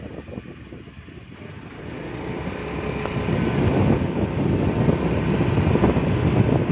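Wind rushing over the microphone with the engine and road noise of a moving motorcycle or scooter, swelling louder from about two seconds in.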